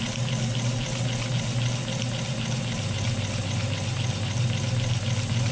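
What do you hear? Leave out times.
Double-acting model steam engine running flat out on steam from a wallpaper stripper boiler with no throttle, its steam hissing with a fast, even chuffing flicker. A steady low hum runs underneath.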